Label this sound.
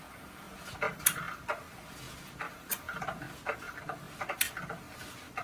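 kissing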